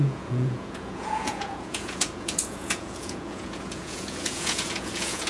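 Hands handling and turning a cardboard collector's figure box, with scattered light taps, clicks and scrapes against the box.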